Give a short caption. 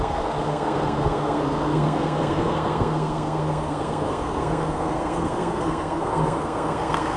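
Electric bike riding on pavement: a steady low motor hum over tyre and air noise.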